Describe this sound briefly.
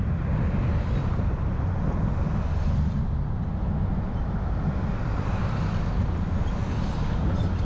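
Steady low rumble of a car driving along a paved street: engine and tyre noise, with wind on the microphone.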